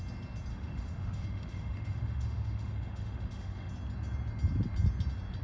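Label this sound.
train horn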